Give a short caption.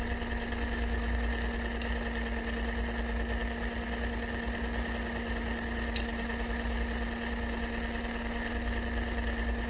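Electric motor of an underwater scooter (diver propulsion vehicle) running at a constant speed underwater: a steady hum over a deep rush of water.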